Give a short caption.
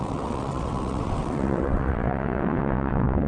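Whitewater rapids rushing around a kayak, heard through an action camera close to the water.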